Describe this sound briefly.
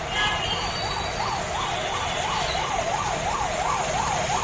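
Emergency vehicle siren on a fast yelp.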